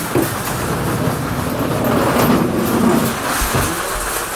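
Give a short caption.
Metal wire-mesh roll cage rattling and rolling as it is handled and pushed.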